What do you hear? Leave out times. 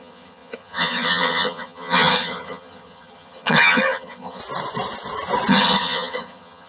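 A dog making about six short, breathy huffs and grumbles, spaced by pauses. The last one carries a brief pitched whine.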